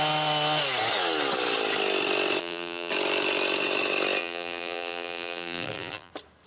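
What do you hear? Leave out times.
Husqvarna 55 two-stroke chainsaw running at full throttle as it cuts through a log, its engine pitch dipping and recovering as the chain loads in the wood.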